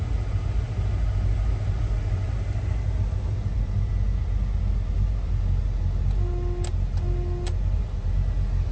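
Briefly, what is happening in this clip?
1970 Chevelle's 396 big-block V8 idling through headers and dual exhaust, a loud, steady low rumble.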